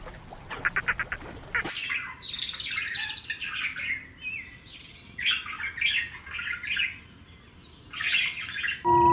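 Hummingbirds chirping in several quick clusters of short, high, squeaky notes. It opens with a rapid pulsed buzz that breaks off about one and a half seconds in, and near the end a steady, held call begins.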